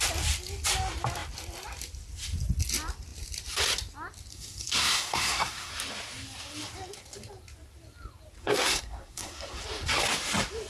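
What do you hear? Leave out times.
Shovel and trowel working wet mortar.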